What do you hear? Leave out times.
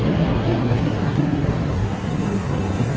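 Steady outdoor noise of wind on the microphone and water at the shore, with no distinct events.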